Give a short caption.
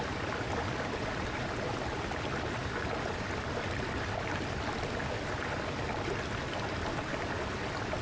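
Waterfall: a steady, even rush of falling and splashing water.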